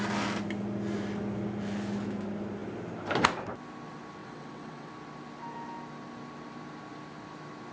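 Steady electrical hum of a refrigerator with its door open, with rustling as a can is handled at the start. A single sharp knock comes about three seconds in. After that only a quieter room tone with a faint steady whine remains.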